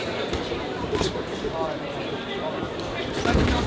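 Voices shouting in a large hall during a boxing bout, with a few light knocks, then a single sharp thud near the end as a boxing glove punch lands.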